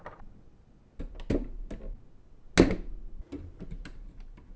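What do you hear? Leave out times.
Lego Technic plastic parts being handled and pressed together by hand: scattered sharp clicks and knocks of pins, beams and wheels snapping into place.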